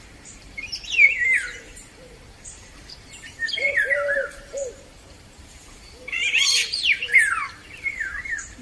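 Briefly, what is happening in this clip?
Golden-oriole-style birdsong.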